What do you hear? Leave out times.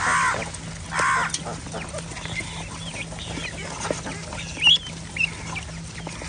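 Mixed flock of ducks and chickens feeding at close range.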